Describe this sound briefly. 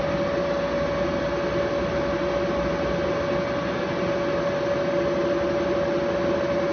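76-inch Bullard vertical turret lathe running with its table spinning: a steady mechanical hum from the drive and gearing.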